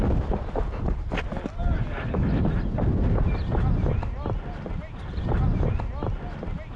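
Wind buffeting a helmet-mounted action camera's microphone as a steady, uneven low rumble, with faint indistinct voices and a few sharp clicks.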